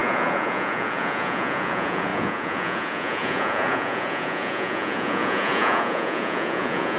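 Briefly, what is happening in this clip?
Jet engines of a Boeing 777-200LR, twin GE90 turbofans, running at taxi power as the airliner taxies.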